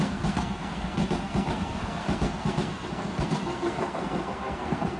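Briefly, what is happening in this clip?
Electric commuter train passing close by on a Keisei line.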